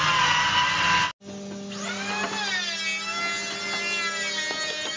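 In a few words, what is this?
hammer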